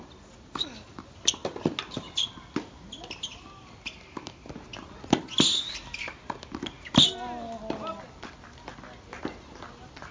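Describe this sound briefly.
Tennis rally on an outdoor hard court: sharp racket strikes on the ball and ball bounces at irregular intervals, with the players' footsteps. Short bursts of voice come between the shots.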